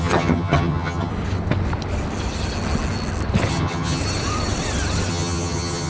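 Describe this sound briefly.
Spinning reel working against a hooked king salmon, its drag giving line to the running fish.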